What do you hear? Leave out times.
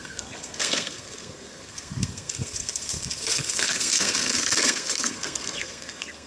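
Dry fan-palm fronds rustling and crackling as they are dragged and heaped into a pile, in a few bouts with one sharp crack.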